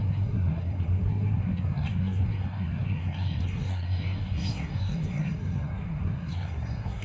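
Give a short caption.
Outdoor ambience: small birds chirping, many short falling notes, over a steady low rumble.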